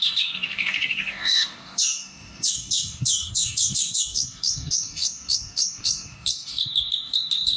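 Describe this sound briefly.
Long-tailed shrike (cendet) singing a fast, continuous run of high chirps and trills, mimicking lovebird and house sparrow calls, with a couple of brief breaks.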